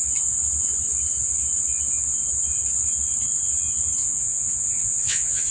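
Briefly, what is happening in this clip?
A steady, high-pitched insect chorus buzzing without a break, over a low rumble. Scattered faint clicks run through it.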